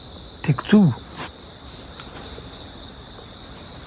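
Steady, high-pitched chorus of insects, droning without a break.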